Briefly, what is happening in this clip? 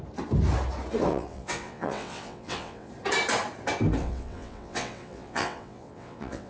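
Hockey sticks clacking and knocking against the ball, each other and the goal during close play, with a few heavier thuds of bodies and feet on a carpeted floor.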